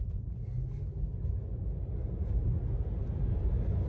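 Low road and tyre rumble inside a Tesla's cabin as it accelerates hard, growing steadily louder with speed; there is no engine note.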